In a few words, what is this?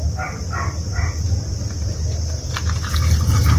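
pouring milk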